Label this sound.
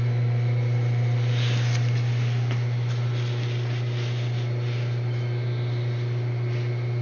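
hum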